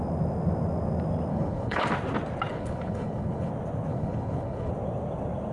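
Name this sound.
catapult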